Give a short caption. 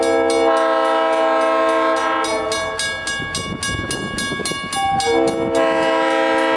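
A railroad crossing signal bell rings steadily with rapid, even strikes, while an approaching diesel locomotive's low engine rumble grows.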